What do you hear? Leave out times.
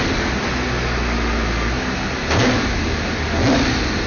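BMW Z3 coupe race car's Terry Dolphin-built race engine running hard under load on a rolling road, with a loud, dense roar and a few brief louder surges.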